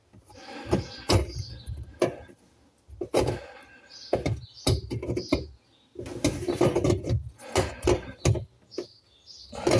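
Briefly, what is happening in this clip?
Irregular clicks, knocks and scraping as a fuel pump assembly is worked by hand down into the opening of a Jaguar XK8's steel fuel tank. The sounds come in short clusters with brief pauses between them.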